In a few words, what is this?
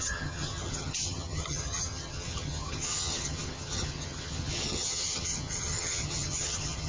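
charcoal drawing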